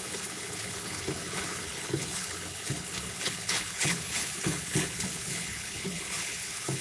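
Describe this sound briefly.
Eggs and chicken pieces sizzling in a frying pan as a plastic spatula stirs and scrapes them, with many short scraping knocks.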